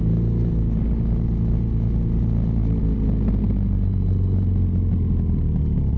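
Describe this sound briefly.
BMW R nineT's air/oil-cooled boxer twin exhaust note heard from the rider's seat while under way. The engine pitch climbs and drops again and again as the bike is worked through the gears.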